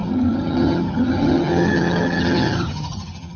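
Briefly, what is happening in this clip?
Turbocharged 6.0 L LQ4 V8 drag car doing a burnout.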